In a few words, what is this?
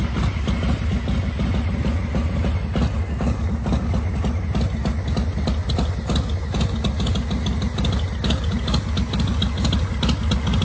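motorcycle engine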